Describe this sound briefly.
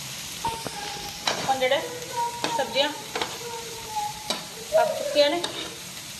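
Chopped onion, capsicum and tomato sizzling on a tawa while a steel spoon stirs them, with repeated scrapes and clicks of the spoon on the pan.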